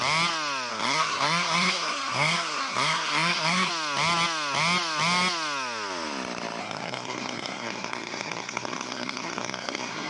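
Ported two-stroke chainsaw engine with its exhaust outlet narrowed to 15 mm, loud, blipped to high revs and back a little over twice a second. About five and a half seconds in it settles to a steady idle, then is shut off, its pitch sinking as it stops just before the end.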